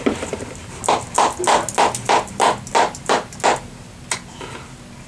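A can of Copenhagen Straight Cut dip being packed: it is tapped sharply in the hand about a dozen times, roughly three taps a second, to pack the tobacco down.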